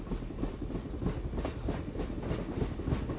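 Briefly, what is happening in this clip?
A train rolling on rails, with a steady low rumble and a rapid, irregular clatter of wheels clicking over the track.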